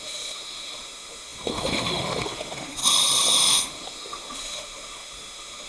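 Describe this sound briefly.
Scuba diver breathing through an open-circuit regulator underwater.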